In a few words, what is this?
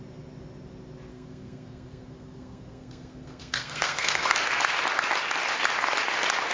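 applause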